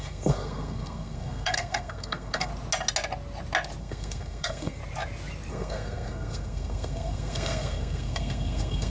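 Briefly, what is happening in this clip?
A 17 mm spanner working the high-pressure fuel line nut on a diesel injector.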